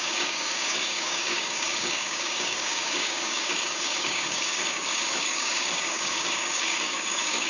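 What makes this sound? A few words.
milk frother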